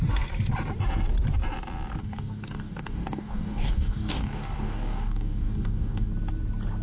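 Spinning reel being handled and wound in, then a cast swishing out about three and a half seconds in, over the steady electric hum of a bass boat's trolling motor.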